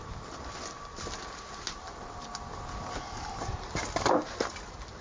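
Old wooden boards and log pieces knocked down onto a wooden sawhorse as they are piled up: a light wooden knock about two seconds in, then a loud one a little past four seconds.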